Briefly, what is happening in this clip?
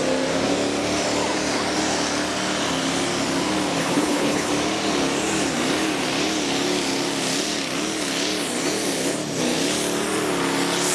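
Competition pulling tractor's diesel engine at full throttle under heavy load as it drags the weight sled, its note wavering rapidly up and down as the revs fluctuate.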